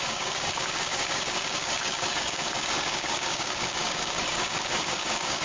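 2012 Hyundai Accent four-cylinder engine idling steadily, heard close up under the hood, with a faint regular ticking. It is running with a misfire on cylinder three, whose injector shows no voltage or current command.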